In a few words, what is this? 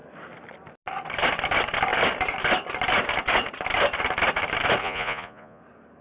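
camera push cable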